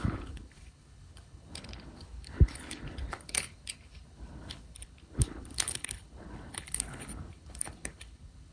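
Small screwdriver scraping and picking at deposits inside the clogged seawater cooling port of a marine reverse gear: faint scratchy scrapes with scattered sharp clicks of the metal tip against the crusted passage.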